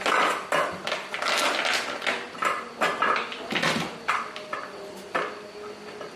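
A plastic sausage packet crinkling and rustling as it is torn open and emptied onto an enamel plate, a string of sharp rustles and taps that dies away about four and a half seconds in.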